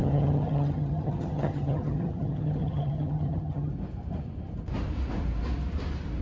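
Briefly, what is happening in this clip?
Passenger train running along the track, heard from its rear observation carriage: a steady rumble of wheels on the rails.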